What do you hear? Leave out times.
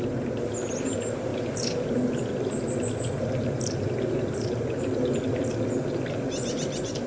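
Low steady trickle of water over rocks.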